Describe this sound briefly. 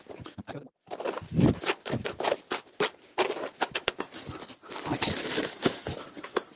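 A trowel scraping and stirring a chalk-and-sand mortar mix in a bucket, a quick run of scrapes and clicks.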